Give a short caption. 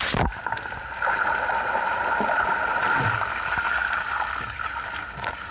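Water pouring and splashing from the open outlet of a full water tank.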